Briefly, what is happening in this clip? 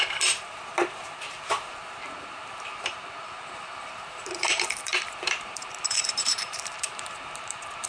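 Scattered clicks, taps and light rattles of small tools and materials being handled on a wooden workbench.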